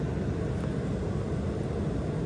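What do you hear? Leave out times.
Steady cabin roar of an Embraer 175 in its climb after takeoff: the General Electric CF34-8E turbofan engines and rushing airflow, heard from inside the cabin.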